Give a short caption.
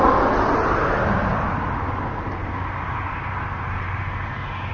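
John Deere 7530 tractor's six-cylinder diesel engine running steadily under load while ploughing, a low, even hum at a distance.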